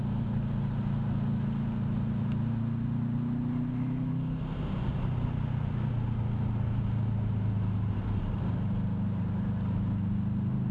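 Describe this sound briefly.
2007 Subaru STi's turbocharged 2.5-litre flat-four engine through a Borla Hush exhaust, heard inside the cabin while being driven through corners.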